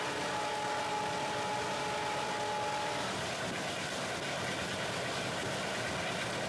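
ALCO WDM-3A diesel locomotive's 16-cylinder ALCO 251 engine running under load at speed, heard from inside the cab, with the rumble of the train running on the rails. A steady high whine runs over it and stops about three seconds in.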